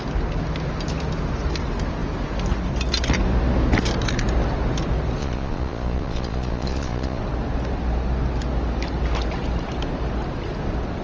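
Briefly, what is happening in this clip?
Steady low rushing of stream water close to the microphone.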